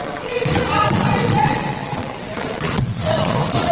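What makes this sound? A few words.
basketball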